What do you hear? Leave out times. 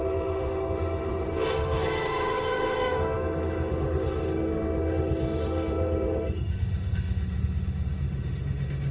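Freight train led by two EMD GP9 diesel locomotives passing, sounding the grade-crossing signal on the air horn: two long blasts, one short.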